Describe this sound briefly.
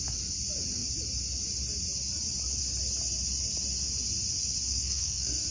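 Steady high-pitched drone of a summer insect chorus, unchanging throughout, over a faint low outdoor rumble.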